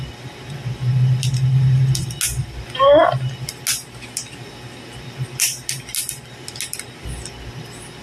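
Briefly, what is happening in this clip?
Hard plastic toy doctor-kit pieces clicking and tapping as they are handled: a run of sharp separate clicks.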